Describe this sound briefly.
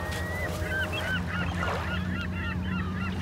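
A flock of birds calling at once, many short squawking calls overlapping.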